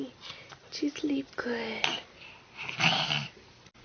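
A baby cooing in short pitched sounds, with soft, breathy voice sounds about three seconds in.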